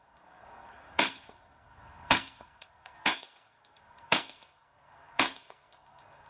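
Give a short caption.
A GSG AK-47 .22 LR rifle firing low-velocity CCI Quiet segmented hollow-point rounds (about 710 fps) in semi-auto.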